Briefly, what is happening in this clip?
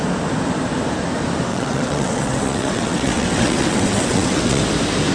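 Road traffic noise.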